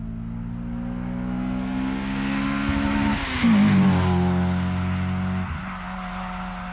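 Acura TSX (CU2) with a Yonaka catback exhaust and PLM header accelerating past, its exhaust note climbing in pitch as it approaches. The note is loudest and drops in pitch as the car goes by about halfway through. The low drone steps down suddenly near the end as it drives away.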